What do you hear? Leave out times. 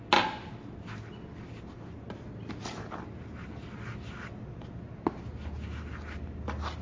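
Hands stirring and raking granular homemade laundry soap powder in a plastic tub, with soft scratchy rustling strokes.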